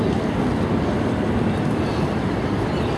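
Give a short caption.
Steady low rumbling background noise of an open-air arena.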